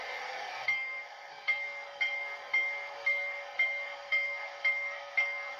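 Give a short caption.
Sound-decoder locomotive bell of an HO-scale Rivarossi Blue Ridge 2-6-6-6 steam locomotive with an ESU LokSound decoder, played through the model's speaker over a steady hiss.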